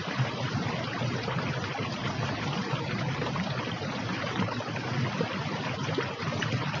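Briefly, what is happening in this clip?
Steady, unbroken rushing of flowing water.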